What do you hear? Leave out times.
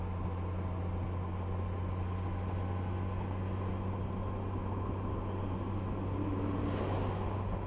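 Honda Gold Wing GL1800 trike's flat-six engine running at road speed under steady wind and road rush.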